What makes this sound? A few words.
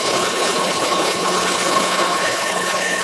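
vacuum cleaner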